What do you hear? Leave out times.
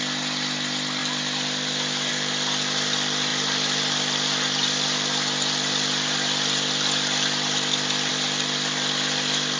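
Air pump running with a steady hum, driving bubbles up through K1 plastic media in a moving-bed biofilter barrel, so the water bubbles and splashes constantly.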